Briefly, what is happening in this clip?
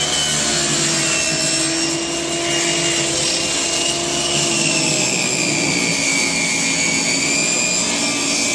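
Makita MLT100 table saw ripping a length of softwood structural lumber, the motor running continuously under load with its pitch wavering as the board is fed through the blade.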